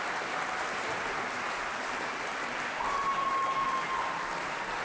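Audience applauding steadily after a live orchestral performance. About three seconds in, a single held whistle-like tone sounds for a second and a half over the clapping.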